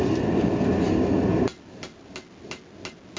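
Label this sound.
hammer on anvil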